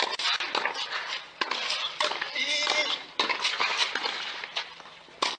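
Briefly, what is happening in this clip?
People talking throughout, no words clear enough to make out, over a low steady hum.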